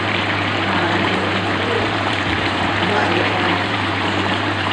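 Steady hiss of a stove burner under a wok of simmering fish curry, with a constant low electrical hum.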